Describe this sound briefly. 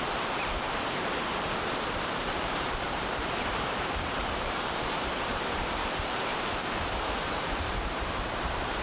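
Steady rush of wind and sea surf, with low gusts of wind buffeting the microphone.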